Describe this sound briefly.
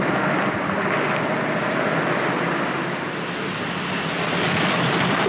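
An open Jeep's engine running as it drives along a road.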